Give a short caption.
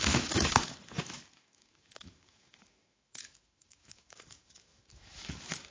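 Plastic packaging on a parcel crinkling and tearing as it is unwrapped by hand, in irregular bursts with a few short silent pauses.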